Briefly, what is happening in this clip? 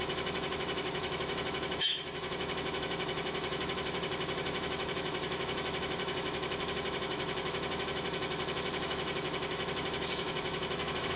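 Cummins ISL-G natural-gas engine of an Orion VII bus idling steadily, heard from inside the bus.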